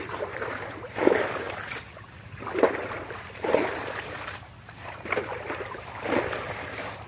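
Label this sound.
water splash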